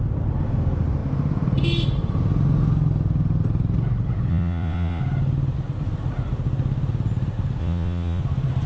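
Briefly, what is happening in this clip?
Motorcycle engine running steadily on the move through road traffic.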